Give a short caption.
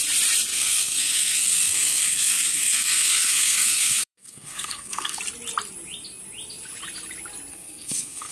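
Hands rubbing sardines with coarse rock salt against the inside of a pot. A loud, steady gritty scraping hiss comes first.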